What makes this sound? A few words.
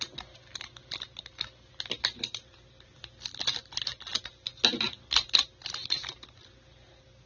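foil wrapper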